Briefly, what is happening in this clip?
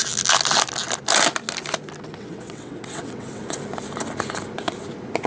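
Foil trading-card pack wrapper crinkling and tearing open, in two spells.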